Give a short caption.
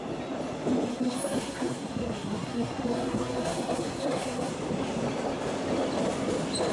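Double-deck regional express train rolling past: a steady rumble of wheels on rail that grows louder.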